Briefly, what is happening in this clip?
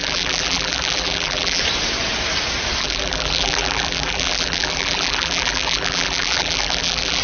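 Steady outdoor night-time ambience: an even hiss with scattered brief, faint chirps.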